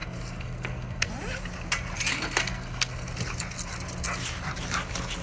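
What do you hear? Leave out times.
Dogs whining, with clinks and rattles from a chain-link kennel gate and a leash, over a steady low hum.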